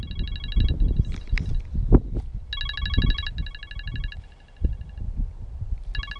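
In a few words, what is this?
phone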